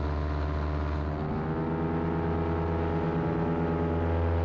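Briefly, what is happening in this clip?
Vittorazi Atom 80 single-cylinder two-stroke paramotor engine and propeller running steadily in flight.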